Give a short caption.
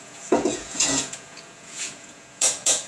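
Mutton stock being poured through a metal strainer into an aluminium pot of hot fried masala: a steady watery hiss that slowly fades.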